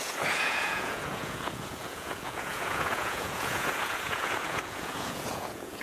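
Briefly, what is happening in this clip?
Skis hissing and scraping over packed snow on a downhill run, swelling and fading several times, with wind buffeting the microphone.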